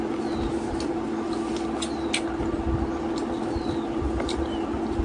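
Mouth sounds of someone eating: a few sharp clicking smacks while chewing, over a steady low hum and some faint, short, falling chirps.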